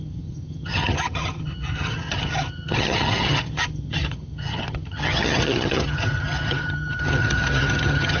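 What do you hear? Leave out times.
Small RC rock crawler with a stock gearbox and 180 motor driving over rough ground: its tyres and chassis scrape and knock on rock.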